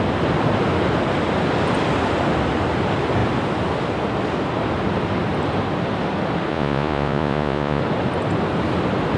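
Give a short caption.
Rough winter Sea of Japan surf breaking and churning over a rocky shore: a continuous wash of waves with gentle swells in loudness rather than distinct single crashes.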